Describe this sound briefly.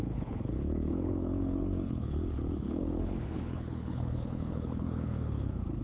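Dirt bike engine running hard along a trail, heard close up from the rider's helmet camera, the revs dropping and rising again a few times as the rider works the throttle.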